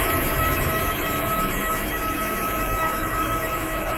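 Steady machinery drone with a high whine held at several steady pitches, from a parked airliner and its jet bridge at the aircraft door. The whine fades out at the very end.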